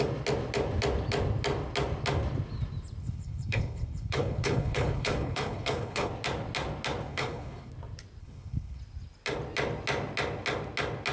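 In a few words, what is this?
hammer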